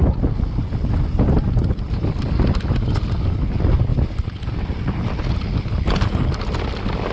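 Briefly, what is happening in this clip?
Wind buffeting the microphone of a camera on a mountain bike at speed, over the rumble and rattle of the bike on rough ground.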